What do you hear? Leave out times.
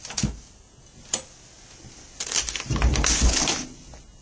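Wrench clicking and knocking on a banjo's tension-hook nuts as they are tightened one after another around the rim, in irregular clicks, with stretches of rubbing as the banjo is handled and turned.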